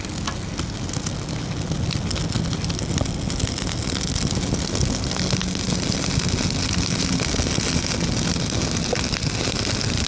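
Wood shavings and curls burning in a small metal firebox, crackling and popping with a rising hiss. The fire grows louder about three and a half seconds in as it catches.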